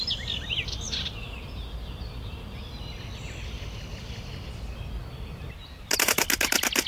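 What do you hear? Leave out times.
Migratory locust (Locusta migratoria) stridulating.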